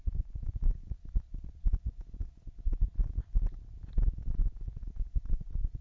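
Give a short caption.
Loud, irregular low rumbling and thumping on the microphone of a moving action camera, the kind of buffeting that wind or handling puts on a small camera mic, with a faint steady hum under it.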